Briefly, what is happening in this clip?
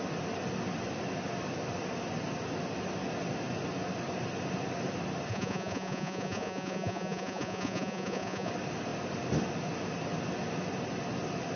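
Steady hiss of a lit gas stove burner heating a pot of oil.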